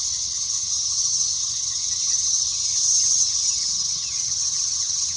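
A chorus of many cicadas singing together: a steady, high-pitched drone that swells slightly about two and a half seconds in.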